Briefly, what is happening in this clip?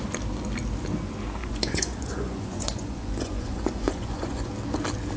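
Close-miked mouth sounds of someone eating.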